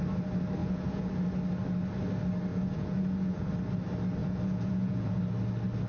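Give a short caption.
Steady cabin drone inside an Embraer E170 airliner on the ground.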